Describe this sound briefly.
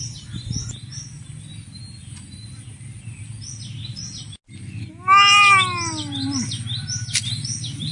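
A cat chewing a small whole fish off a plate, small wet clicks and crunches, over a steady low hum and short high chirps repeating in the background.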